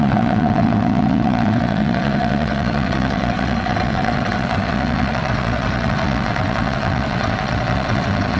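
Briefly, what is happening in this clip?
2009 Ducati Monster 1100's air-cooled L-twin engine, fitted with twin Termignoni exhausts, idling steadily.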